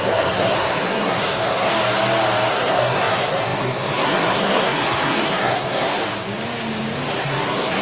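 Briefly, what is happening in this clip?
Several full-size pickup truck engines revving hard and unevenly at once in a demolition derby, their pitches rising and falling over a dense, steady din.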